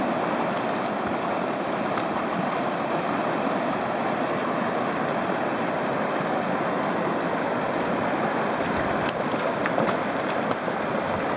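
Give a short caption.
Shallow river running fast over a cobble riffle close by: a steady, even rush of water.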